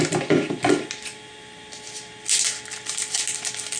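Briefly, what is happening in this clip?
Foil booster pack wrapper of Magic: The Gathering cards crinkling as it is handled and opened by hand, in irregular bursts with quieter gaps between them.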